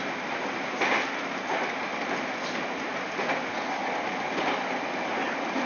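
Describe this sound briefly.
Electric train running at speed, heard from inside the front car.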